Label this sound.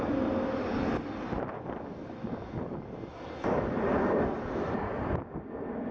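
jet airliner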